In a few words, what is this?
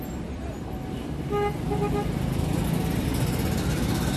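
traffic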